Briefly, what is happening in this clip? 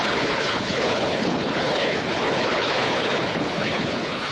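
Boeing 767-300ER jetliner on final approach with landing gear down, its jet engines passing low.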